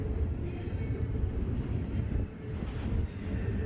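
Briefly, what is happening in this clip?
Double-stack intermodal freight cars rolling steadily past at close range: a continuous heavy rumble of steel wheels on rail, with clicking over rail joints and intermittent high wheel squeal.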